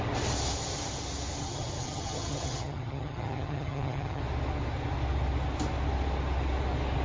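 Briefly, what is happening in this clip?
Diesel railcars of a JR Shikoku limited express standing at the platform with their engines idling, a steady low rumble.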